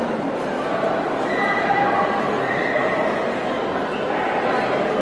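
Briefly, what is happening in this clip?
Many dogs barking and yipping together, with short overlapping calls scattered throughout over a steady background of people talking.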